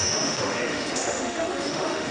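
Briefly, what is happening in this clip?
Football being kicked and bouncing on a sports-hall floor during indoor play, with players' shoes squeaking in short high chirps and players shouting, all echoing in a large hall.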